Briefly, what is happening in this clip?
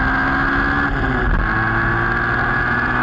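Formula Junior race car's engine heard from onboard, racing hard: the engine note climbs through the revs and drops back at each gear change, again and again.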